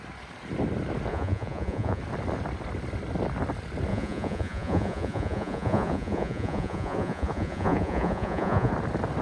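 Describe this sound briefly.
Single-engine light sport aircraft's engine and propeller running at taxi power as it taxis.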